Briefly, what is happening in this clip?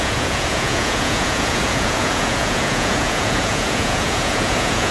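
Steady hiss of heavy rain falling.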